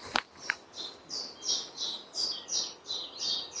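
A songbird in the woods singing a quick series of about ten short, high, repeated notes, roughly three a second, starting about a second in. A few soft clicks come in the first second.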